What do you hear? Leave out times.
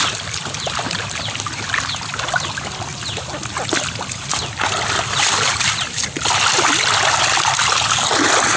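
Shallow muddy water sloshing, trickling and splashing around a bamboo-framed push net as it is worked through a pond and as wet mud and weed are handled inside it.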